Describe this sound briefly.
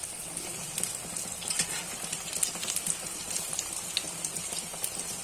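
Breadcrumb-coated paneer cutlets deep-frying in hot refined oil: a steady sizzle with scattered small crackles and pops.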